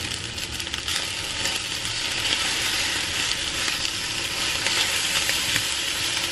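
Nasi goreng fried rice sizzling in a non-stick frying pan as it is stirred and turned with a silicone spatula: a steady frying hiss with faint scrapes and ticks of the rice being moved.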